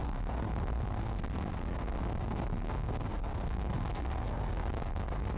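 Suzuki Marauder 125's single-cylinder four-stroke engine running steadily through its original exhaust while cruising, mixed with heavy wind rumble on the microphone.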